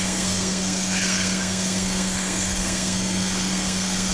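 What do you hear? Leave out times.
Steady airy hiss of an SMD hot-air rework gun blowing at about 350 onto a motherboard's PCH chipset, reflowing it for suspected dry solder behind a no-display fault.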